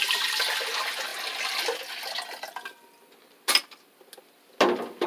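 Water poured from a jug into an empty stainless steel stockpot, a steady splashing rush for about three and a half seconds that then tails off. A sharp click and then a louder knock follow near the end.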